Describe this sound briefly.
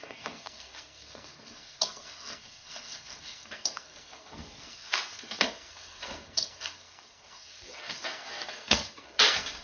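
Hands kneading and squeezing a soft blended cheese filling in a bowl: irregular wet squishes with occasional light knocks against the bowl.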